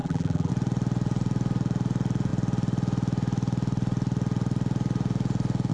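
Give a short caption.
Homemade garden tractor's 6.5 hp engine running steadily under load while it pushes wet snow with a front plow blade.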